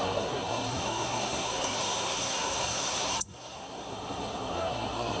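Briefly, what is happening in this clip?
Steady rushing outdoor background noise, heaviest in the low end, with no birdsong.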